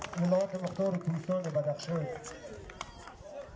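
A man speaking in a raised voice in short phrases for about two and a half seconds, then a quieter stretch of background noise.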